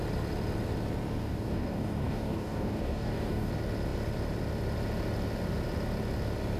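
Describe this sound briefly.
Cessna 182's piston engine and propeller droning steadily in flight, heard from inside the cockpit: an even, unchanging hum.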